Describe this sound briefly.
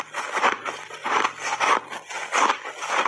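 Close-miked chewing of refrozen mixed-berry ice chunks: teeth crunching through the hard ice in a dense, continuous run of crackling crunches.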